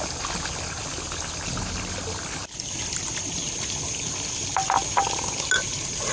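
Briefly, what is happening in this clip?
Water running from a pipe into a garden pool, with bright ringing clinks of a brass pestle striking a brass mortar, a few loud strikes and later quick runs of clinks.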